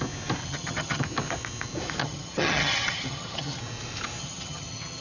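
Small irregular clicks and taps of a hand tool and metal and plastic parts being worked in a car's engine bay, then a short, louder rustling scrape about two and a half seconds in.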